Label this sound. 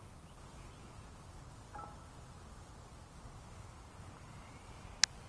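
model airplane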